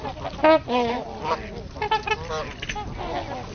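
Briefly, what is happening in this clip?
A flock of Canada geese and trumpeter swans calling on the water: many overlapping honks throughout.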